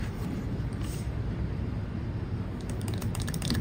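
Knife blade scraping and cutting into the plastic outlet tube of a TI Automotive (Walbro) 525 fuel pump, trimming it to length: a run of small, quick clicks that thicken near the end, over a low steady hum.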